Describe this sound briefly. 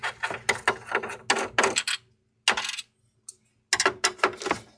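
Clusters of small, quick metallic clicks and rattles from a screwdriver and fingers handling the steel back chassis of an all-in-one PC.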